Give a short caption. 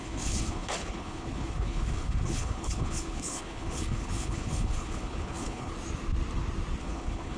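A smart bulb's metal screw base being twisted into a plastic screw-to-bayonet adapter: a run of small scraping clicks from the threads, over low handling rumble.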